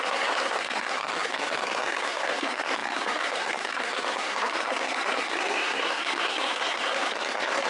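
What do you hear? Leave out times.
Steady rain falling on foliage, a dense even patter of countless drops.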